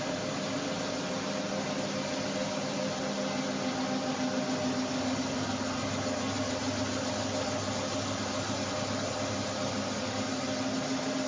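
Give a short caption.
Roll WOODY single-disc parquet floor sander running steadily as it sands maple parquet: an even motor hum over a steady hiss.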